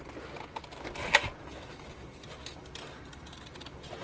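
Scissors snipping through paper in a run of short cuts, with one louder snip about one and a half seconds in.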